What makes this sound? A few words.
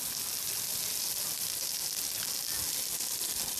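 grill sizzle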